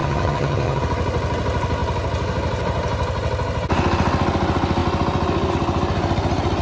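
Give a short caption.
VST Shakti 130 DI power tiller's single-cylinder diesel engine running steadily under load while its rotary tiller blades churn through soil.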